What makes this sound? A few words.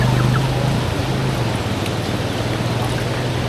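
vehicle engine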